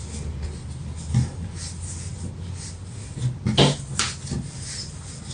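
Hands kneading soft bread dough on a floured countertop: faint, soft pats and presses, with two short, louder thumps about three and a half seconds in.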